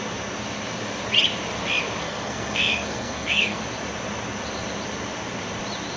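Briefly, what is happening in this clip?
Outdoor nature ambience of birds chirping over a steady high insect drone and background hiss.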